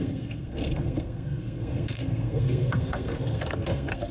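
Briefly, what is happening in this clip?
Clicks, scrapes and knocks of a toy remote-control excavator's plastic parts being handled and worked with a small screwdriver.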